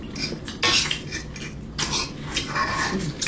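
A metal fork clinking and scraping against a food tray while picking at leftovers, a string of short clicks and scrapes with the sharpest clink about half a second in.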